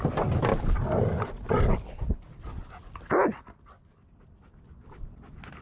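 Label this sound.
dog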